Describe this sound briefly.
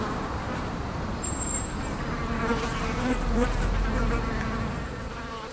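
Flies buzzing in bouts.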